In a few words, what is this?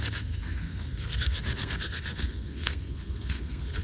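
fibre rubbing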